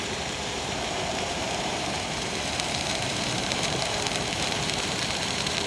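Hot dogs sizzling in a frying pan on a small coal-fired stove: a steady hiss that grows a little louder about halfway through.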